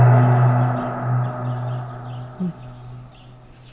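A single low gong-like tone from the film's background score, with a deep hum and a cluster of higher overtones, slowly dying away.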